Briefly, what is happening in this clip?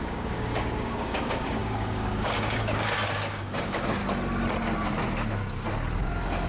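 Forklift engine running under load as it shoves a steel shipping container.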